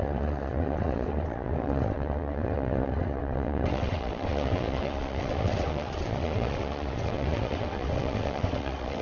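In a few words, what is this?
train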